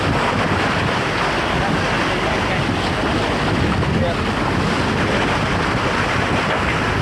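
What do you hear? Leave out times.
Steady wind noise buffeting the camcorder microphone, mixed with water rushing along the hulls of a sailing catamaran under way.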